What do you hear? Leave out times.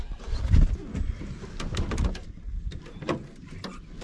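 Footsteps and hollow knocks as a canoe is carried to the water's edge.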